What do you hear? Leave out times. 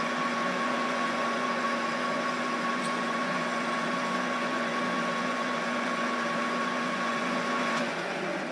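Metal lathe running, its chuck spinning a rod while a center drill in the tailstock chuck drills the rod's end, with a steady hum and a high whine.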